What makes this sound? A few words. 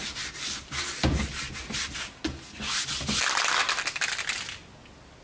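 sandpaper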